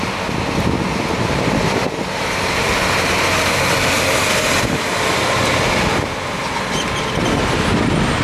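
Tandem-axle dump trucks' diesel engines running as they drive past on the road, with tyre and engine noise swelling to a peak as one goes by close about three and a half seconds in.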